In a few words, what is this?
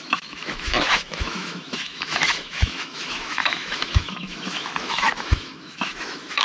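knocking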